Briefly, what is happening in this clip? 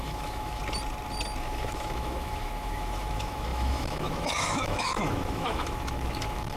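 Off-road 4x4 driving along a rutted snowy forest track, heard from inside the cab: a steady low engine drone with a faint steady whine.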